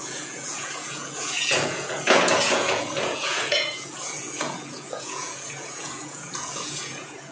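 A black spatula stirring chicken pieces and ginger-garlic paste in hot oil in a non-stick pot, scraping and knocking against the pan. The stirring is loudest about one and a half to three and a half seconds in, with a few sharp knocks.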